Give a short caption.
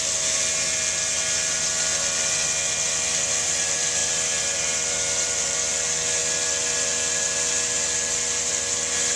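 CNC stone router spindle running a diamond profiling wheel at 5,000 RPM along a countertop edge under water coolant. It makes a steady whine of several held tones over a loud hiss of grinding and spray. The spindle is barely loaded, as on a light-cutting profiling pass.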